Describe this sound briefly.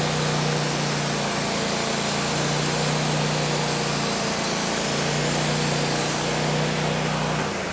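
Wood-Mizer LT15 Wide portable band sawmill sawing through a log: the engine runs steadily under load while the band blade cuts the wood.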